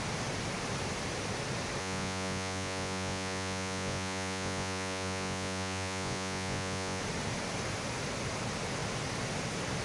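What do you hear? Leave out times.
Waterfall cascading over rock: a steady, even rush of falling water.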